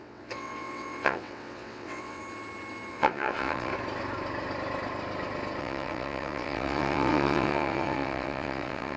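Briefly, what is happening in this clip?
Honda four-stroke outboard motor: two short beeps.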